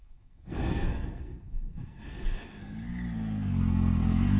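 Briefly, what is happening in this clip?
Triumph Tiger 800 XCA's three-cylinder engine picking up revs as the bike rides off along a gravel track, its note rising and dipping.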